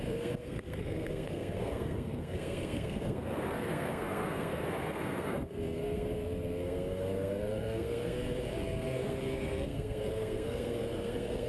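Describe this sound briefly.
Kawasaki KDX 220 two-stroke dirt bike engine running hard, its pitch climbing and falling again and again as the rider accelerates and shifts.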